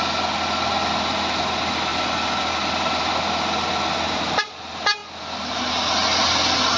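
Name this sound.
truck engine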